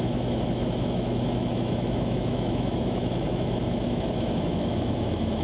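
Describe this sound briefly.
Light-sport aircraft engine and propeller droning steadily in flight, heard from inside the cockpit.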